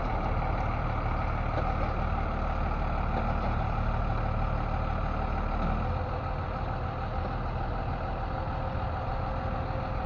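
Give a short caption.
A vehicle engine idling with a steady low rumble and a faint steady hum.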